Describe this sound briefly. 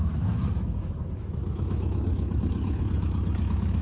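1994 Volkswagen Beetle's air-cooled flat-four engine idling steadily, heard from outside the car.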